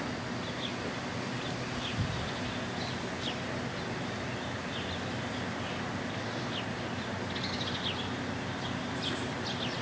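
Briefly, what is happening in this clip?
Outdoor background.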